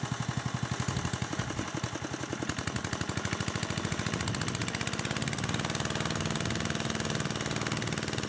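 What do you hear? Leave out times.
1957 Staub PP3B walk-behind tractor with a rotary tiller running as it churns into a mound of soil. Its engine note rises and falls as the load changes.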